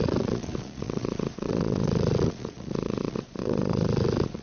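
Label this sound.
cat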